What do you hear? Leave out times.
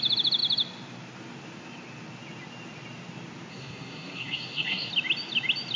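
Songbirds singing in four spells: strings of quick, high, sharp notes, some phrases ending in a fast buzzy trill. A steady low background noise runs underneath.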